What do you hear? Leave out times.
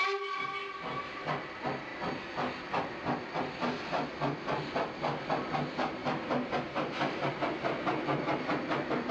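A steam locomotive getting under way.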